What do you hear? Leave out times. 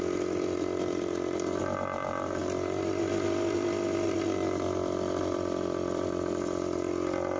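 1972 Hodaka Wombat's 125 cc two-stroke single-cylinder engine running under way, its pitch rising and falling with the throttle.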